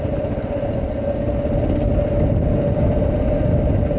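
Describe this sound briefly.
Dual-sport motorcycle engine pulling away.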